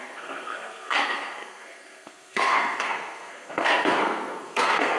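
Tennis rally: sharp pops of a tennis ball struck by rackets and bouncing on the court, several in a row with a quick cluster near the end, each ringing on in the large indoor hall's echo.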